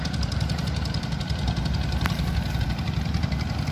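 An engine running steadily off-screen, with a low rumble and an even, fast pulsing beat.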